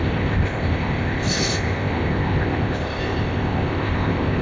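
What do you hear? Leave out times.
Freight cars of a Conrail train rolling past, a steady rumble of wheels on rail, with short high-pitched wheel squeals several times.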